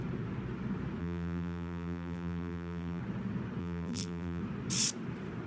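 Low steady background hum, with two brief scratchy noises about four and four and a half seconds in, the second longer and louder, as a power lead is plugged in to power up the receiver.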